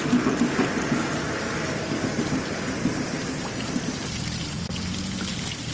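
Spray from a garden hose nozzle hitting mud and debris on a wire-mesh sifting screen: a steady, rain-like spatter as the mud is washed through the mesh.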